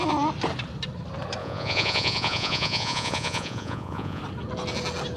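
Nigerian Dwarf goats bleating: a short wavering call right at the start, then a longer, louder, quavering bleat about one and a half seconds in, and a fainter one near the end.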